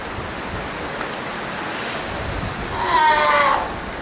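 Ten-day-old Steller sea lion pup calling once near the end, a single call about a second long that falls in pitch.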